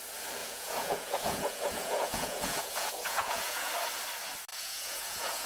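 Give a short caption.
Pressure washer spraying a high-pressure water jet onto a car's body, a continuous hiss that flickers in level as the lance moves.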